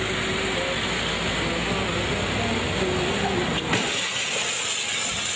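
Busy street traffic: a steady, dense noise of vehicle engines and tyres. A single knock comes about three and a half seconds in, after which the low rumble drops away.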